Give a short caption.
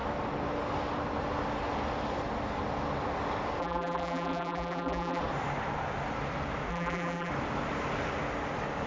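New Holland CR-series combine harvesters working through a rapeseed crop: engines and threshing machinery running steadily, a continuous mechanical drone with a constant hum.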